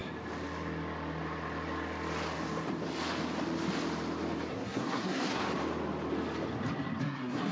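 Small fishing boat's outboard motor running at a steady speed, with wind and rushing water over the hum that swell up twice mid-way.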